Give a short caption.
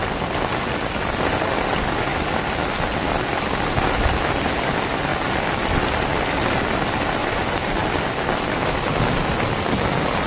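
Heavy rain falling steadily on a concrete rooftop, an even, unbroken hiss.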